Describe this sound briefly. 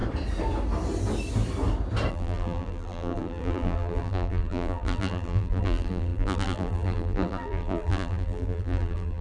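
Passenger train running slowly out of a station, heard from inside the carriage: a steady low rumble with the wheels clacking irregularly over rail joints and points.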